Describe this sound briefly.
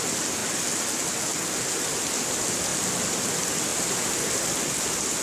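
Rain pouring steadily onto a paved courtyard: a dense, even hiss with no let-up.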